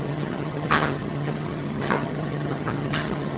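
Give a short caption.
Indesit IDC8T3 8 kg condenser tumble dryer running through its drying cycle.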